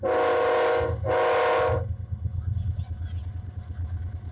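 Diesel freight locomotive's air horn sounding two loud, even blasts, each a little under a second, over the low rumble of the approaching train's diesel engines, which carries on after the horn stops.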